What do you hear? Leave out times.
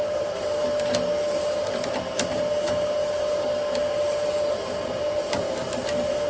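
Alfawise U10 3D printer's hotend cooling fan running with a steady whir, the hotend heated to 210 degrees. A few light clicks come from the PTFE feed tube and its fitting being handled at the hotend.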